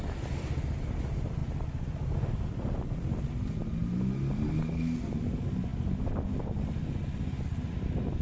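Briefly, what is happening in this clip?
Engine of the camera's own vehicle running under way with wind noise on the microphone.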